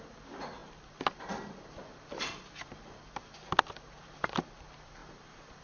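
Scattered sharp knocks and clicks in a room, about half a dozen, the loudest a little under four seconds in, over faint steady room noise.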